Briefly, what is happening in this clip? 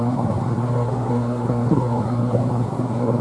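A steady low hum over faint hiss, unchanging throughout, with no knocks or other events.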